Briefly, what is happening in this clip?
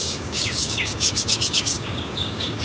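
A hand rubbing briskly over the bare skin of the forearm and wrist.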